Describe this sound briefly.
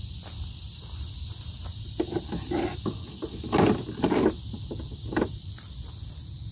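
Steady high-pitched insect chorus, with a cluster of short knocks, clicks and rustles from items being handled in a garden wagon's tool tray.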